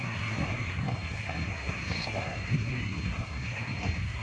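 Shallow sea water lapping and sloshing at the shoreline, with wind rumbling on the microphone, steady throughout. A brief high chirp sounds about two seconds in.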